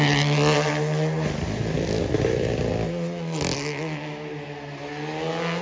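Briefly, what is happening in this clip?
Rally cars' engines revving hard through a hairpin one after another, the pitch climbing and dropping with each gear change as they brake, turn and accelerate away.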